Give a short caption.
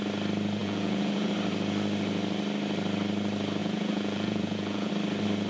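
Cruise boat's engines running steadily under way.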